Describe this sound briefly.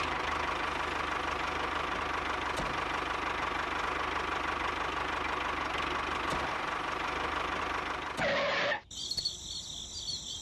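Tractor engine running steadily, the engine sound of a model tractor.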